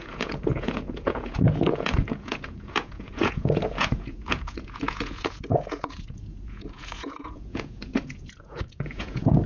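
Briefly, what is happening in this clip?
Metal spoon clinking and scraping in a glass bowl, with mouth noises of eating whipped cream.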